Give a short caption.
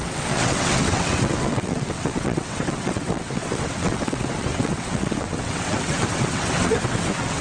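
Wind buffeting the microphone over the steady rush of spray and wake from a moving ski boat, with the boat's engine humming underneath.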